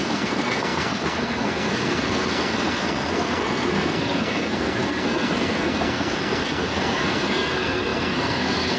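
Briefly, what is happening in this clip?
Empty CSX crosstie rack cars of a freight train rolling past close by: a steady, loud clatter of steel wheels clicking over the rail joints.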